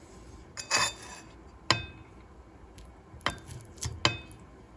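A metal fork clinking and scraping on a porcelain plate in a handful of short, faint clicks while cutting through syrup-soaked şekerpare.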